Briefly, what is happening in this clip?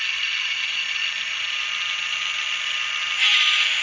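An N scale model diesel locomotive's sound decoder plays diesel engine sound through its tiny speaker. The sound is steady and thin, with no bass.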